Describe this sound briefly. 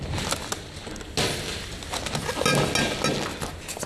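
Irregular handling noises of food-factory work: scattered knocks and rustling.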